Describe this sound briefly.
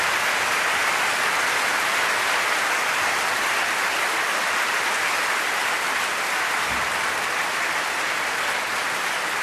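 A large opera audience applauding: dense, steady clapping that eases off slightly over the stretch.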